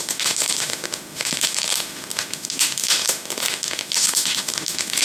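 Foil Pokémon booster pack wrapper crinkling and crackling in the hands as it is worked and pulled open, a dense run of small irregular crackles.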